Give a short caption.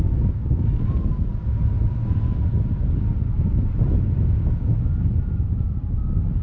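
Wind rushing over the microphone of a camera on a hang glider in flight, steady and gusty. A faint thin whistle wavers slowly in pitch above it.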